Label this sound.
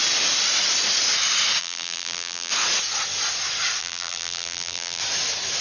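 steam cleaner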